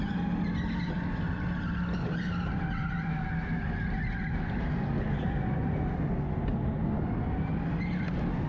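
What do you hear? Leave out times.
Electric go-kart running at speed, its motor giving a steady tone over a constant rush of noise.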